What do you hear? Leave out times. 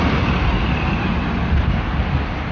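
Street traffic: a vehicle passing by and fading away.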